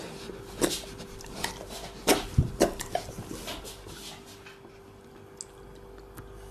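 Doberman sniffing and snuffling with its nose pushed against shirt fabric: a quick run of short sniffs and clicks in the first half, then only a few faint ticks, over a steady faint hum.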